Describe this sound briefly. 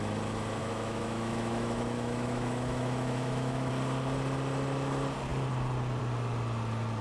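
Tuned 3-litre four-cylinder turbo diesel of a 2009 Holden Colorado manual ute, heard from inside the cab on a full-throttle 0–100 km/h run.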